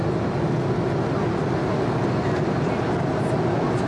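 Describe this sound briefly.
Steady, loud rumble and rush of a moving vehicle heard from inside the cabin, even and unbroken.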